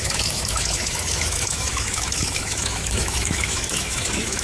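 Water trickling steadily into a garden fish pond, an even splashing hiss with a few faint ticks.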